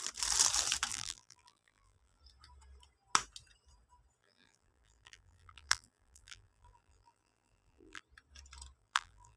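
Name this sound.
remote control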